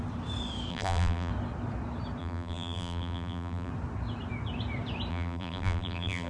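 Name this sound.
door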